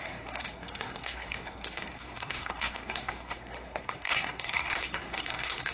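Packaging crinkling and crackling as it is handled, in many small irregular crackles, with one louder crackle about two-thirds of the way in.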